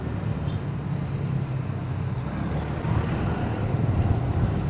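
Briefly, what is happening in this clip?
Motorcycle riding slowly in traffic: a steady low engine hum with road and wind noise on the camera microphone.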